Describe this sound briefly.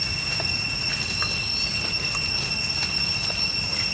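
A steady high-pitched whine held at two fixed pitches over a low rumble, with a few faint clicks.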